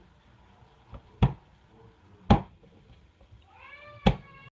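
Three sharp thumps as a palm strikes the flat of a chef's knife, smashing garlic cloves on a plastic cutting board. A short high-pitched call comes just before the last thump, and the sound cuts off suddenly near the end.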